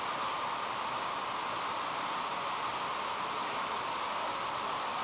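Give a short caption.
Steady, loud rushing noise of steelmaking plant around an oxygen-blown LD converter, even and unbroken, with no knocks or bangs standing out.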